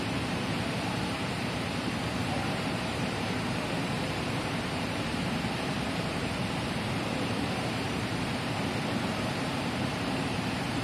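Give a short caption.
Steady, even rushing noise at one constant level, with no distinct events.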